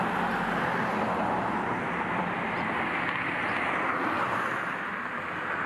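Steady road traffic noise: a car driving past on the road.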